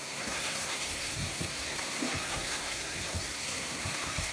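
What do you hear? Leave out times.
Tap water running steadily into a sink, with occasional small splashes and knocks from a French bulldog puppy's paws moving in the water.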